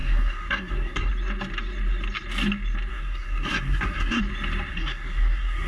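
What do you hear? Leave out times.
Ariel Nomad off-road buggy's engine revving up and falling back again and again as it is driven hard over dirt tracks, with a constant low rumble and wind hiss in the open cockpit.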